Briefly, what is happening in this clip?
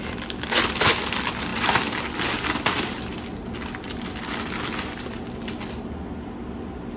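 Packaging around a kit's embroidery floss skeins crinkling and rustling as it is handled and opened.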